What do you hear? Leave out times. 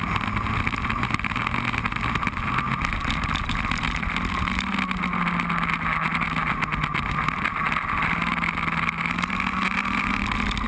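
Racing kart engine heard onboard, its note climbing as it accelerates and dropping sharply as it slows for corners, several times over, over a steady rush of wind and road noise.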